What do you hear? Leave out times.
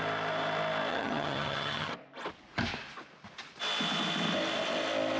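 Cordless drill boring through the wall of a corrugated plastic septic-tank riser, running steadily.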